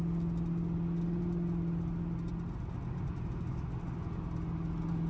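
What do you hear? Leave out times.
Straight-piped 6.2-litre V8 of a sixth-generation Camaro SS, heard from inside the car while cruising with a steady exhaust drone.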